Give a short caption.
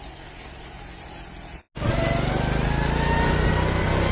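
Irregular faint crunching footsteps on dry crop stubble.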